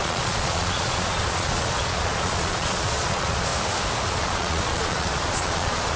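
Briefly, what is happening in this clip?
Steady, even roar of distant motorway traffic rolling across the countryside.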